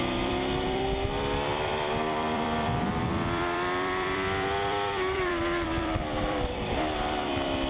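Kawasaki ZX-10R inline-four sport bike engine heard on board at speed, the revs climbing slowly for about five seconds, then the bike rolls off and the revs drop in a couple of steps as it is shifted down.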